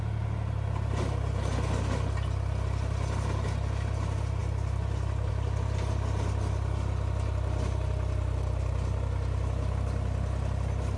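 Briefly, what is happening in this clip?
Deutz-Fahr 55 hp tractor's diesel engine running steadily under load, driving a rotary tiller that churns through weeds and soil.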